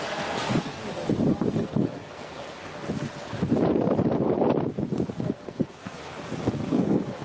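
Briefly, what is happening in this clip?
Wind buffeting the microphone in uneven gusts over the wash of small waves on a sandy shore.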